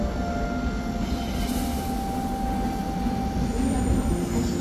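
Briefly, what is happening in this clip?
Korail electric commuter train running along the tracks: a steady low rumble of wheels on rail, with a few long, steady whining tones above it.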